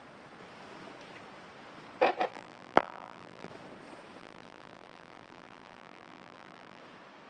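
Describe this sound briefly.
Stone and spade work in soil.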